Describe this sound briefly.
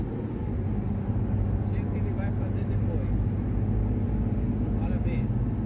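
Truck engine heard from inside the cab while driving.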